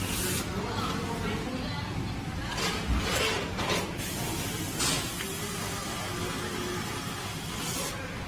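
Shredded-cheese packing line, a multihead weigher feeding a vertical form-fill-seal bagger, running with a steady machine noise. Several short, sharp hisses break through it, a cluster around three to four seconds in and another at five seconds.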